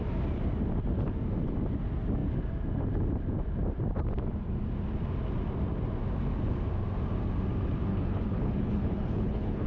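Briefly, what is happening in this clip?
Motorcycle riding along at road speed.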